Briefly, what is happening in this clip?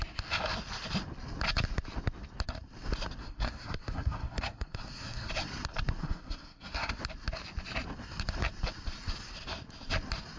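Skis scraping and chattering over packed, choppy snow on a downhill run, an uneven, steady rush, with wind buffeting the microphone.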